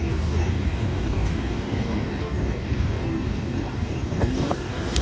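Steady low rumble of a 71-402 tram in motion, heard from inside the passenger cabin.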